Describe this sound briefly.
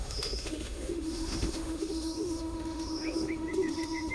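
A flock of fancy pigeons cooing all together, with repeated short high chirps from smaller birds above them and a few long steady high tones in the background.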